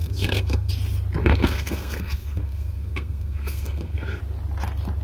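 A page of a hardcover picture book being turned by hand: faint paper rustling and crinkling, loudest about a second in, over a low steady hum.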